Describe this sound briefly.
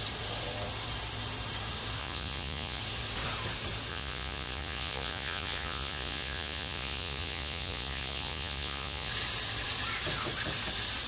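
Tap water spraying steadily onto a plastic cutting board, a constant hiss, over a steady low hum.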